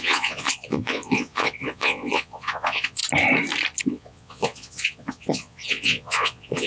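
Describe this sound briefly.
Close-miked eating sounds: rapid, irregular wet chewing, lip smacking and biting on sticky honey-glazed chicken.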